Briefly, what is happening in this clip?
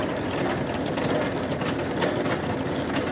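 Tractor engine idling steadily with a fast, even chatter, as potatoes tumble from the tipped wire basket of the harvester into a sack.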